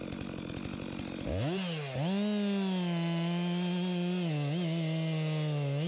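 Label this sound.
chainsaw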